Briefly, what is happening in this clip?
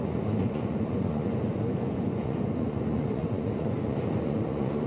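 Kobe Electric Railway electric train running along the line, heard from inside the front cab: a steady rumble of wheels on rail with a steady hum, and a couple of faint clicks from the track later on.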